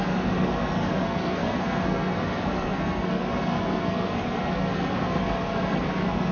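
A steady mechanical hum with a low drone under an even hiss, holding the same level throughout.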